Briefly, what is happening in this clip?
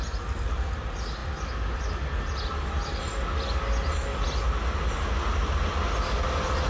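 Small birds chirping on and off over a low, steady rumble.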